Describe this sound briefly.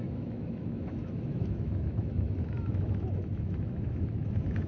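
Cabin noise inside an Airbus A320neo taxiing.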